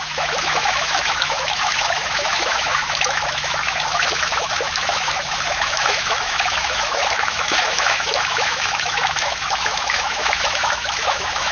Botanischer Garten, Philosophenweg, Oldenburg - fountain
botanical Garden, small fountain
(Sony PCM D50, internal mics 120°)
Oldenburg, Germany, 26 May